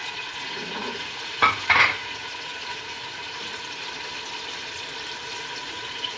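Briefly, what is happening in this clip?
Sliced onions sizzling in hot oil in an aluminium pressure cooker, stirred with a long-handled ladle that knocks and scrapes against the pot.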